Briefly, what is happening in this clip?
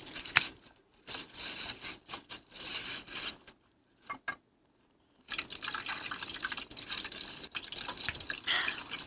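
Water running and splashing, with small clicks, in several stretches broken by brief silences.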